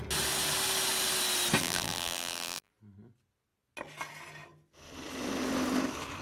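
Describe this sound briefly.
Drill press running, a twist drill boring into steel angle held in a machine vise, in short clips broken by abrupt cuts. A louder stretch of power-tool noise comes first and ends in a falling whine.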